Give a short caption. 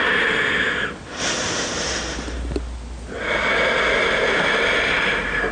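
A woman breathing deeply and audibly while holding a yoga pose.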